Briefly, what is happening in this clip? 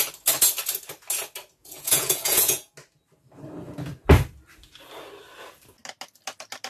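A spoon clattering and scraping against a plastic mixing bowl while eggs, salt and chopped giblets are beaten together.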